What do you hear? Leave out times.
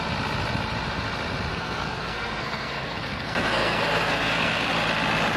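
Massey Ferguson 385 tractor's four-cylinder diesel engine running steadily under load while it pulls an 18-disc harrow through the soil.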